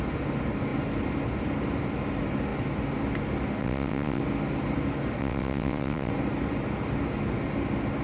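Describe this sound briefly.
Steady hum of an idling vehicle engine, with a few low, steady droning tones, heard from inside a car.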